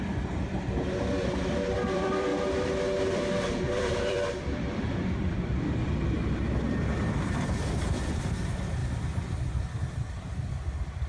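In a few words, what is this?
train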